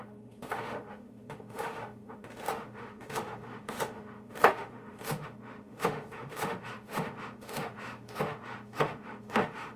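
Chef's knife chopping celery stalks on a wooden cutting board: a steady run of sharp knocks, about two to three a second, with one louder chop about halfway through.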